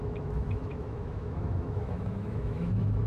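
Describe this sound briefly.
Steady low road rumble and engine hum inside the cabin of a kei car driving at speed.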